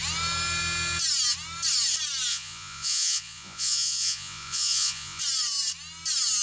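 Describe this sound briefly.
Small DC motor of a homemade mini sander spinning up with a rising whine.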